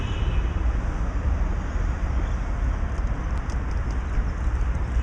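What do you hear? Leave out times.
Steady city street traffic: a constant low rumble of passing cars.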